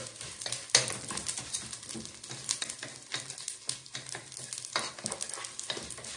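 Vermicelli and onions frying in oil in a pot, sizzling while a wooden spatula stirs them, with repeated scrapes and knocks against the pot; the sharpest knock comes about half a second in.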